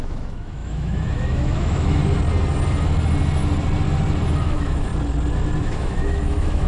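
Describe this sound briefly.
Scania L94UB city bus's diesel engine and drivetrain, heard from the rear of the cabin, a loud steady rumble whose pitch rises and falls as the bus pulls away and changes speed.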